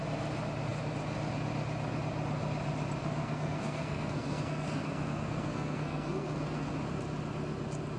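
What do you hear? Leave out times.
High Speed Train diesel power car running as the train moves slowly past: a loud, steady engine drone.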